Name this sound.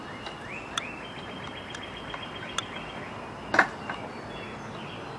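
hand tool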